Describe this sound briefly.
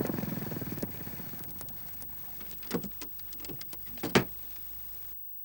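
Single-engine propeller crop-duster running as it moves along the ground, its engine note rising and falling a few times.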